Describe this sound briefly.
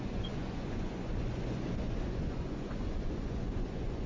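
Steady rushing noise of stormy wind and sea, with wind buffeting the microphone.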